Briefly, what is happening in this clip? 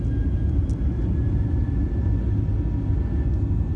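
Boeing 737 jet engines heard from inside the cabin, spooling up for the takeoff roll.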